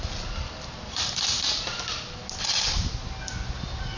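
Airsoft rifles firing two short bursts of rapid clicking shots, about a second in and a louder one about two and a half seconds in.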